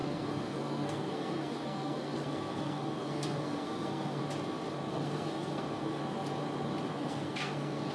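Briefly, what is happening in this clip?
A machine running with a steady hum of several fixed tones, with light clicks and taps now and then.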